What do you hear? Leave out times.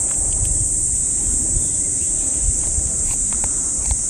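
Steady high-pitched drone of insects in summer, with scattered bird chirps.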